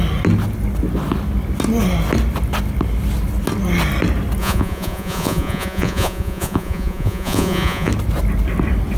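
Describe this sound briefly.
Tennis ball rallied against a practice wall: racket strings striking the ball, the ball hitting the wall and bouncing on the court.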